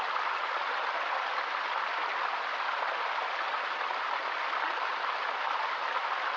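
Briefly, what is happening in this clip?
River water flowing: a steady, even rushing with no distinct splashes or breaks.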